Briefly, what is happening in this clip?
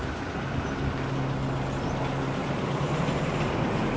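1986 Toyota pickup's turbocharged 22R-TE four-cylinder running at low speed just after starting, as the truck creeps out.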